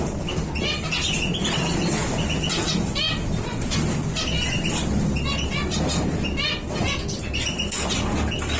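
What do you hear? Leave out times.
Small cage birds, canaries and goldfinches, flying about a flight room: wings fluttering between perches, with many short chirps and calls throughout.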